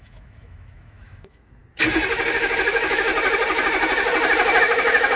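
About one and a half seconds in, the starter of a 1995 military HMMWV's diesel V8 kicks in and cranks the engine over steadily without it firing. The engine turns but won't start because no fuel is reaching it.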